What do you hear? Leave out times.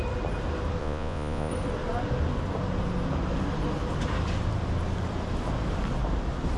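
Busy city street: steady rumble of road traffic from cars, vans and taxis.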